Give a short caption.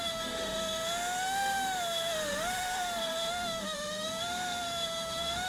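Small FPV quadcopter's electric motors and propellers whining loudly, the pitch wavering up and down with the throttle.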